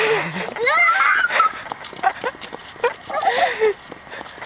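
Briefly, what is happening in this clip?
A toddler's high-pitched squeals and shrieks, several in a row.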